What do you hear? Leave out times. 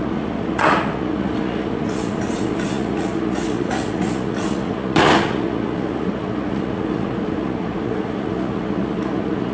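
Steady machine hum with a constant low drone.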